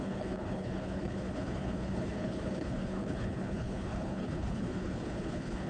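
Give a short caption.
Inside a moving car's cabin: steady road and tyre noise under a low, even engine hum.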